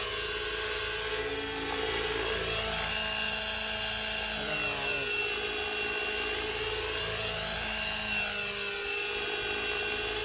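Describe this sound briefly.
Neo Caliber GT15 RC helicopter's engine and rotors running.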